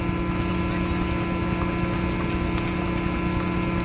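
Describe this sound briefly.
Steady electrical hum on the recording's sound track, two low tones held without change, with a few faint clicks.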